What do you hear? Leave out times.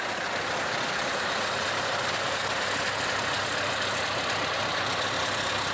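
Heavy truck diesel engines idling steadily through side-exit exhaust pipes, the V8 Scania-type lorry pipes of a truck show.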